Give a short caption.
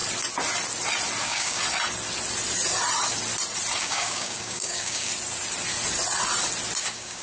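Spoon stirring and scraping through a pan of thick, bubbling coconut milk and sugar syrup (latik), with irregular clicks of the spoon against the aluminium pan and a soft sizzle of the boiling syrup.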